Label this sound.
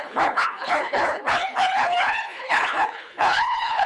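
dog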